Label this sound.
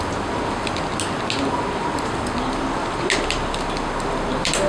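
burning tortilla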